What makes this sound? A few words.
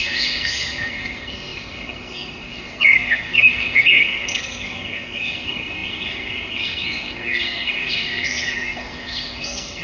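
bird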